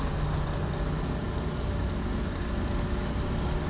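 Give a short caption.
A jeep's engine running steadily with road noise as it drives, heard from inside the cabin.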